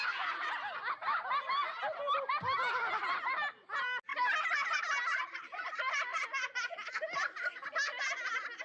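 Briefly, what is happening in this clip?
High-pitched laughter and giggling that goes on almost without a break.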